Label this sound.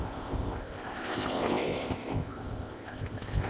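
sea waves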